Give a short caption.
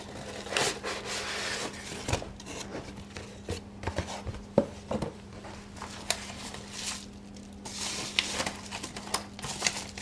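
A cardboard shipping box being opened by hand with a small knife: the blade slicing through packing tape, cardboard flaps tearing and paper rustling, with irregular sharp clicks and taps from the handling.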